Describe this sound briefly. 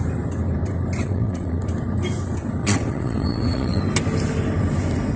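Steady low rumble of a Toyota car's engine and tyres heard from inside the cabin while driving, with a few faint scattered clicks.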